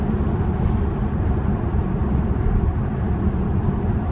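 Steady tyre roar and wind noise inside the cabin of a Tesla electric car cruising at motorway speed, a constant low rumble with no engine note.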